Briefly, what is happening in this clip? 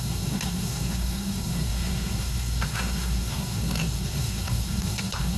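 Scattered light plastic clicks and taps as a circuit board is pressed and fitted back into a 2013 Hyundai Equus's plastic center console housing.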